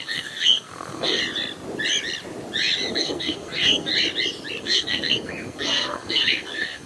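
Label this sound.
birds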